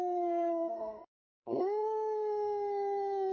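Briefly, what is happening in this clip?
Recorded dog howling played from a dog-sounds phone app.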